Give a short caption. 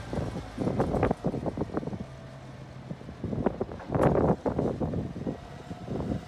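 Engine of a Clark forklift running as the machine drives slowly forward, its sound rising and falling in irregular loud surges.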